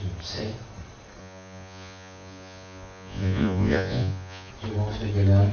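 Crickets chirring steadily with a high, fast pulsing trill. About three and a half seconds in, and again near the end, a person's voice comes in with sound but no clear words.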